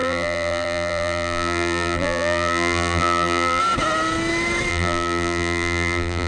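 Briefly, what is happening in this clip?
Formula One car engine at high revs, its pitch climbing with quick breaks between gears.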